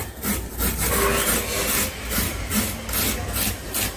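Coconut being grated by hand on a grater: rhythmic rasping strokes, about four a second.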